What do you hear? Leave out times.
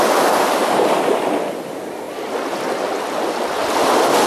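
Sea waves breaking on a sandy beach.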